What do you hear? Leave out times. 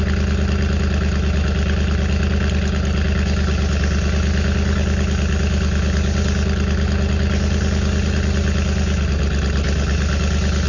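A car engine idling steadily.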